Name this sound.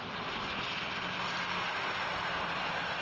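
jet engine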